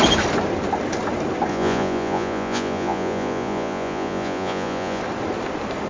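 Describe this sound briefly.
Steady engine and road noise inside the cab of a moving Scania K360 coach, opening with a brief loud burst with a high ringing tone.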